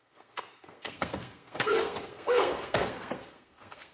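Strikes and a body thudding onto a padded training mat as a partner is taken down in a self-defense drill, with two loud bursts about two seconds in.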